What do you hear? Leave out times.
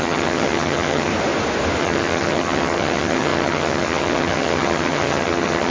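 Heavy rain pouring steadily onto garden foliage and a wet paved yard, an even hiss with no breaks.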